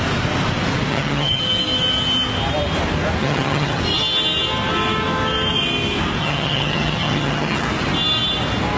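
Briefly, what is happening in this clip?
Busy street ambience: traffic running steadily with vehicle horns honking now and then, and people talking.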